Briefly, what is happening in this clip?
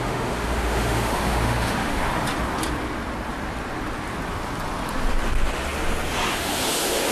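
Street traffic: cars passing on a nearby road, rising and falling as each goes by.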